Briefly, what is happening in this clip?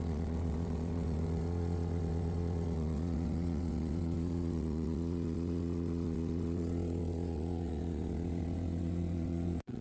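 Maxpeedingrods MXR3500 inverter generator's engine running steadily at a constant pitch under heavy load from two air fryers.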